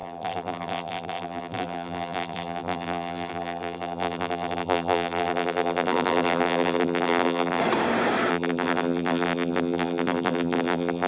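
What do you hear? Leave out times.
JR 103-series electric commuter train passing close by.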